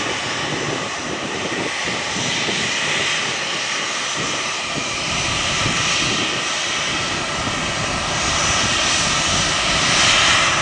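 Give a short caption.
Airbus A320 jet engines running at taxi power.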